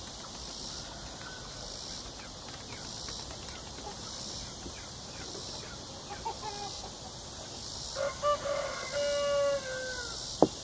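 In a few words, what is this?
rooster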